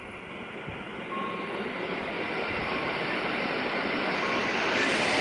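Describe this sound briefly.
Koleje Mazowieckie electric multiple unit pulling into a stop.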